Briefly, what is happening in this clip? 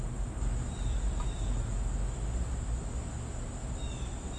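Steady high-pitched insect drone over a loud low rumble, with a few short chirps.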